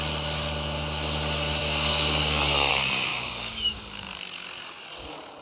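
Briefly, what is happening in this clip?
Align T-Rex 600E Pro electric RC helicopter hovering: a steady rotor thrum with a high electric motor whine.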